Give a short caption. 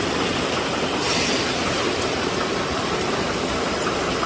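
Bouillon cube wrapping and packing machinery running: a steady mechanical noise with a faint hum.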